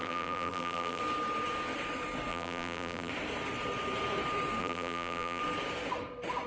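CNC router's stepper motors whining steadily as the gantry and router head are jogged across the table, over the steady rush of the running dust extractor. The sound drops out abruptly near the end.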